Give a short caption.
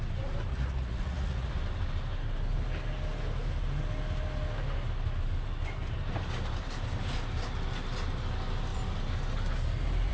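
Semi-truck's diesel engine running steadily as a low rumble, heard from inside the cab while the truck is manoeuvred at low speed.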